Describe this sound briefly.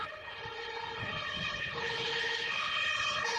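Fire engines' two-tone sirens (German Martinshorn) sounding the alternating high-low tone.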